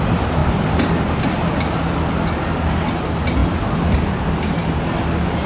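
Busy night-market food stall: a steady low hum under a wide, even background noise, with faint scattered clicks of metal spatulas on a steel griddle.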